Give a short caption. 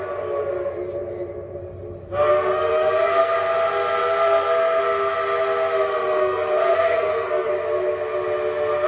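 Steam locomotive chime whistles blowing a series of blasts.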